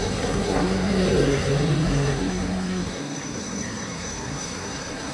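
Wire extrusion line machinery running: a steady electric-motor hum with a low drone, which drops away about three seconds in.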